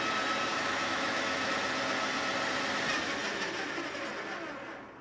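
ANMEC BL330E gear-head lathe spindle running unloaded at high speed, with a steady whine from the headstock gears. About three seconds in the pitch starts to fall and the sound fades away as the spindle coasts down.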